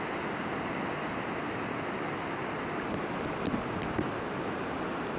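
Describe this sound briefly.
Steady rushing of fast, muddy floodwater from a river over its banks.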